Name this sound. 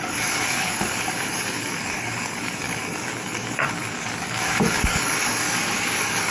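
frying butter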